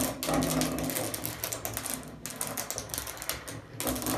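Hand-held grinder running against metal and throwing sparks: a loud, harsh grinding whine with a steady hum beneath, broken briefly twice.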